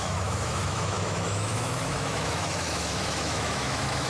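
Heavy off-road trial trucks' engines running loud and steady as they drive through deep mud.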